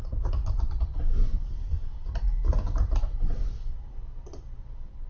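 Typing on a computer keyboard: quick, irregular key clicks in short runs, thinning out near the end.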